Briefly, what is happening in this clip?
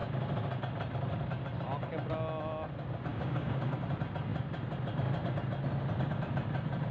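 Two single-cylinder two-stroke motorcycle engines, a Kawasaki Ninja 150 R and a Yamaha RX-King, idling together at a steady, even level.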